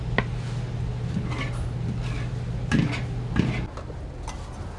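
Clinks and knocks of cooking utensils and dishes at a market food stall: one sharp click about half a second in and a few knocks near the end, over a steady low hum that cuts off about four seconds in.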